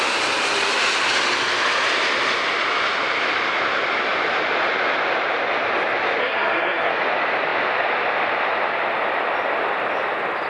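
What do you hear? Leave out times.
Airbus A350's Rolls-Royce Trent XWB turbofans running as the airliner lands and rolls out along the runway.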